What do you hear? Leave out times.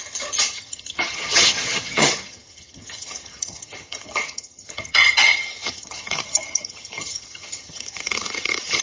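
Pop Rocks candy dropped into a glass bowl of water and the bowl moved about on the table, with scattered small clinks and crackles.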